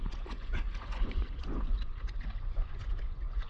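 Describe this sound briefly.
Sea water splashing and lapping around a stand-up paddleboard as it is paddled over small chop, with many small splashes and a steady wind rumble on the microphone.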